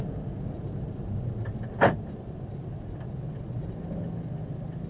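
Steady low hum of a Daihatsu Ayla 1.0 automatic's engine and road noise, heard inside the cabin while the car creeps along in slow traffic. One sharp click comes a little over one and a half seconds in.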